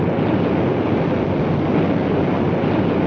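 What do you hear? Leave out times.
Steady, even roar of aircraft engine noise with no change in pitch or level.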